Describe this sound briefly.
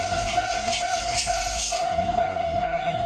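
Japanese level-crossing alarm ringing in steady repeated strikes.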